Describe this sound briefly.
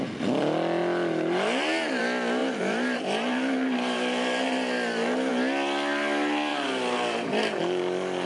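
1000cc motorcycle engine in a go-kart revving hard, its pitch climbing and dropping as it accelerates, with a couple of sudden drops.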